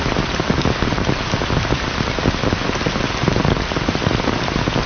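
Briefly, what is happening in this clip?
Heavy rain falling steadily on flooded rice paddies and foliage: a dense, even hiss of countless drops that doesn't let up.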